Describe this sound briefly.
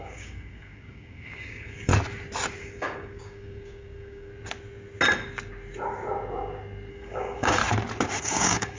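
Steel camshafts being handled and set down on a workbench: scattered metallic clinks and knocks.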